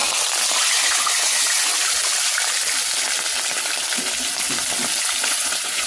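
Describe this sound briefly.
Unbreaded chicken legs deep-frying in hot oil in a cast iron wok.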